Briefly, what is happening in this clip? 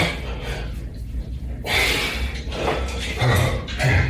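A man breathing hard from exertion.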